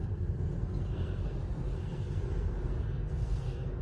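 Steady low rumble of road and tyre noise inside the cabin of a Tesla electric car cruising at about 54 mph, with no engine sound.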